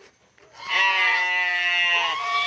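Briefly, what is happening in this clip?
Domestic goose calling loudly: three long, drawn-out honks.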